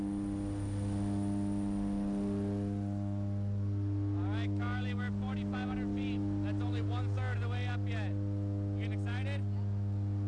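Loud, steady drone of the jump plane's propeller engines heard from inside the cabin, with voices talking over it from about halfway through.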